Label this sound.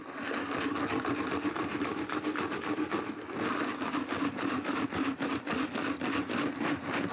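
shaken ice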